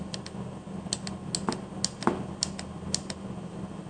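Push buttons on a pressure transmitter's display keypad being pressed repeatedly with a thumb: a quick, irregular series of small clicks, a dozen or so, while the unit setting is stepped through.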